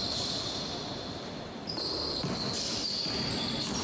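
Basketball game play in a gym: sneakers squeaking on the wooden floor in short repeated squeals and the ball bouncing, echoing in the hall.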